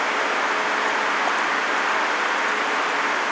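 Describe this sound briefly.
Steady, even background hiss with a faint, constant low hum; no distinct sound stands out.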